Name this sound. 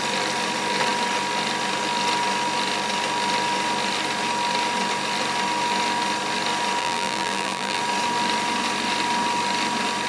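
milling machine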